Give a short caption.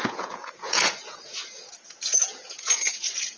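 A large bunch of keys jangling and clinking in repeated spells, with small clicks as keys are pushed into a doorknob and deadbolt lock.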